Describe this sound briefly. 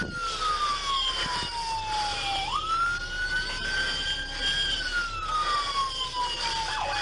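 Police car siren on a slow wail.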